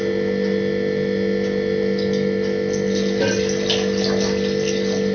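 Milk being poured into a stainless-steel mixer-grinder jar: a faint, liquid pouring sound over a steady low electrical hum.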